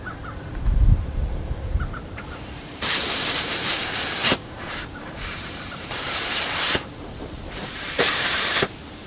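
Metal-cutting torch hissing as scrap iron is cut. A steady hiss starts about two seconds in, with louder hissing spells of about a second each, three times, as the cutting jet is triggered.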